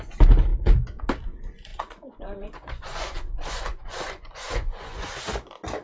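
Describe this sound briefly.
Pokémon card premium collection boxes being handled and pried open: a busy run of clicks, crinkles and knocks from cardboard and plastic packaging.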